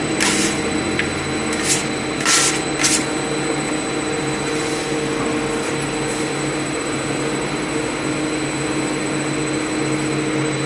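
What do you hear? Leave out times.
Commercial dough mixer running steadily as its hook kneads a large batch of bread dough in a steel bowl. Scattered clicks and knocks of metal against the bowl come over the hum.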